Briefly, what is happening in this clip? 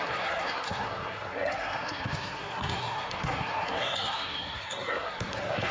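Volleyballs being hit and bouncing on a hard sports-court floor.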